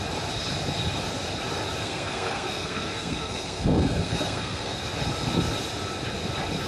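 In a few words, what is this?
jet engine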